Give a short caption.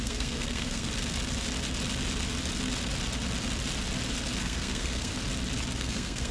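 Steady car road noise heard from inside the cabin while driving in heavy rain: a low engine and tyre rumble with the hiss of tyres on the wet road and rain on the windshield.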